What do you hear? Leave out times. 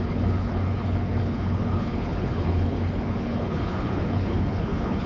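Steady drone of construction-site machinery, an engine running without let-up, with a low hum and a few faint scattered ticks over it.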